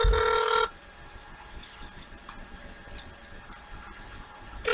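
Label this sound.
phone ringback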